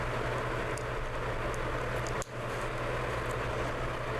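Loud steady mechanical drone with a low hum under an even rushing noise, dipping out for an instant just past halfway.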